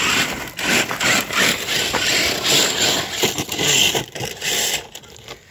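Traxxas TRX-4 RC crawler spinning a donut on loose gravel, its JConcepts Fling King tyres scrabbling and spraying gravel in a rough, crunching noise. The noise stops about five seconds in as the truck tips over.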